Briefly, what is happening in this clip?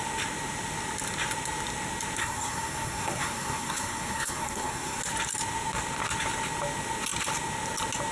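Small, irregular clicks and taps as small diecast toy train coach and bus models are handled and turned over in the fingers. A faint steady high whine runs underneath.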